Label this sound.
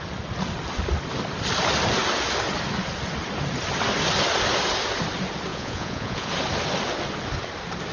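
waves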